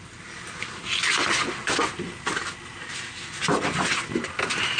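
Framed pictures being handled and swapped: rustling with several light knocks of the frames, bunched about a second in and again near the end.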